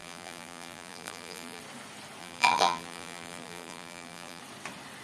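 Pasta frying quietly in a pan while a plastic spoon stirs it, with light scrapes and taps. One brief louder scrape a little past halfway.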